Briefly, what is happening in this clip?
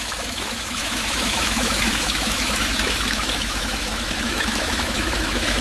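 Small garden waterfall running steadily over rocks into a pond.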